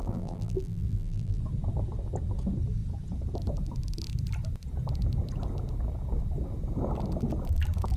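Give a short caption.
Underwater sound picked up by a boat-mounted camera: a steady low rumble of water and boat noise with constant crackling, all of it in the low and middle range.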